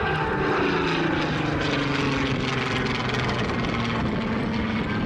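Rolls-Royce Griffon V12 engine of a Spitfire PR XIX in a display pass, its pitch falling over the first two seconds as the aircraft goes by, then running steadily.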